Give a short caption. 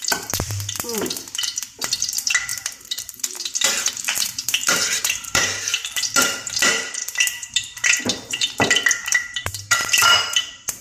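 Garlic cloves frying in hot pork lard in a stainless steel wok, sizzling with many sharp crackles and spatters, while a metal ladle stirs them against the pan.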